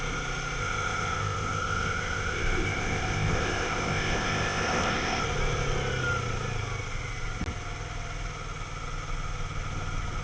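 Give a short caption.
Motorcycle engine running at low speed in slow town traffic over a steady low rumble. Its note eases off for a while.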